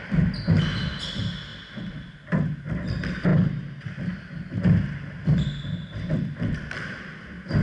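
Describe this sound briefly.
Squash rally: the ball thuds off the racket strings and the court walls again and again, among the players' footsteps and shoe squeaks on the wooden floor.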